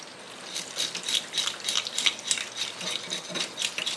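Metal fish-scale scraper rasping against the skin of an arakabu (marbled rockfish), stripping off its scales in quick strokes, about three or four a second, over a faint hiss of tap water running into a steel sink.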